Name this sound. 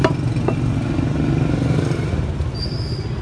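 meat cleaver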